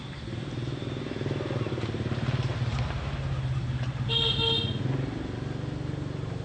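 A passing motor vehicle's engine running, growing louder through the middle and then easing off, with one short horn toot about four seconds in.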